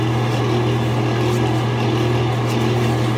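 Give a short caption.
Steady low hum of a fan or air handler.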